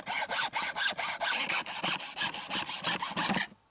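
Hand hacksaw cutting through a raw pig's head, the blade rasping through bone in quick, even back-and-forth strokes, several a second, that stop near the end.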